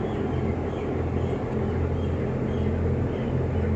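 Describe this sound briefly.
Many chickens peeping and chirping, over the steady low hum of the barn's running blower fans and electrical panel.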